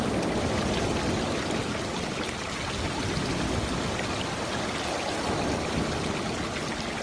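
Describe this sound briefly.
Lake water washing in over a cobble shore and running between the stones: a steady rush of water that swells a little now and then as small waves come in.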